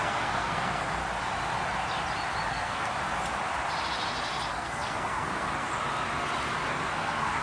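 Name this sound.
bird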